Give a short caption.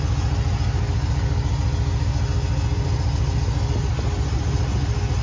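Supercharged Chevy C10 short-bed pickup's engine running steadily, heard from outside the truck.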